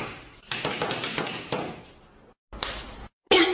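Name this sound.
table knock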